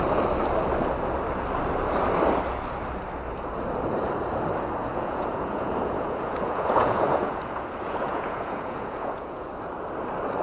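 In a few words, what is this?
ocean waves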